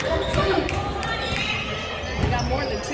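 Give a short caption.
Basketball game in a large gym: a ball bouncing on the hardwood floor again and again, under a continuous hubbub of indistinct voices from players and spectators.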